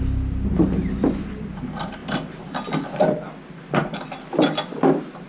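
Steel grip anvil loaded with weight plates clanking as it drops and tips onto its plates after a failed lift, followed by a series of light metal clinks as the loaded implement is set up and gripped again.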